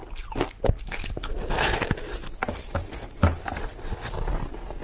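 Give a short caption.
A person biting and chewing a frozen block of matcha and milk-powder shaved ice: a dense, continuous run of sharp crunches and cracks, with a few louder bites now and then.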